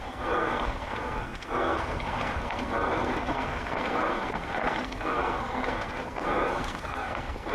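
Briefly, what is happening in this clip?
Mountain bike rolling fast down a dry dirt singletrack: tyres crunching over loose dirt and rock, with scattered sharp clicks and knocks from the bike.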